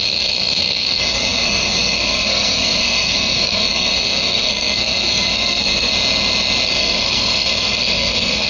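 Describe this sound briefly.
Seagate ST9144A 2.5-inch hard drive (1992) seeking continuously under a benchmark: a dense buzzing head-actuator chatter over a steady whine, from a drive in healthy condition.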